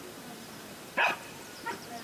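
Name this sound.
dog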